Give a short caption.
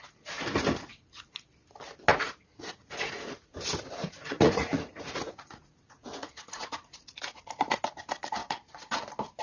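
Hand-work noises from model-scenery crafting: irregular scraping, crinkling and light tapping of small materials and tools, with no motor running.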